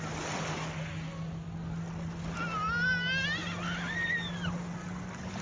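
Lake water lapping and sloshing around people wading in the shallows, over a steady low motorboat engine hum. About two and a half seconds in, a small child's high, wavering voice cries out for about two seconds.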